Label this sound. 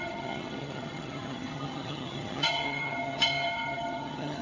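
temple bell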